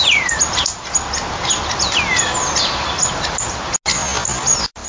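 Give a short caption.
Several northern cardinals calling together.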